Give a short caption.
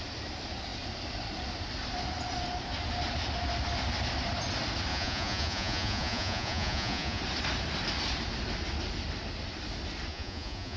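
A BNSF intermodal freight train's flatcars loaded with truck trailers rolling past: steel wheels on the rails making a steady low rumble that swells and eases slightly as the cars go by.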